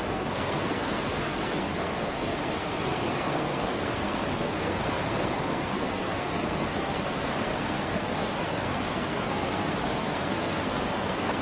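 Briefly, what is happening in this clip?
Steady rushing of a small waterfall pouring over a rock ledge into a creek pool.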